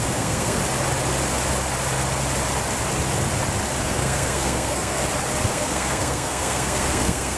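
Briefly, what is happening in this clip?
Steady rush of river water with splashing as a cast net holding thrashing fish is dragged through the shallows, over a low steady hum that drops out now and then.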